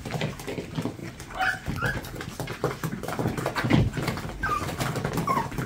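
Toy poodle puppies giving a few short, high whimpering squeaks, two about one and a half seconds in and two more around four and a half to five and a half seconds in, over light scuffling and clicking of small paws.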